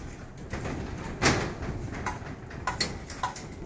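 Irregular sharp metallic clicks and knocks from hand work on steel rebar over corrugated steel decking, the loudest about one and a half seconds in and a quicker run of them over the second half.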